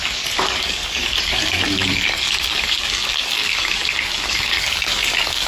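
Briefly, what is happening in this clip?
Chicken thighs sizzling as they sear skin-side down in a hot frying pan.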